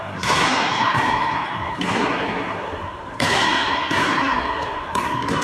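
Badminton rackets striking a shuttlecock in a rally: three sharp hits about a second and a half apart, each ringing on in the echo of a large sports hall, with fainter knocks near the end.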